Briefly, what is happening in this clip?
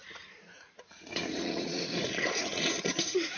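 Jell-O slurped through wide bubble tea straws.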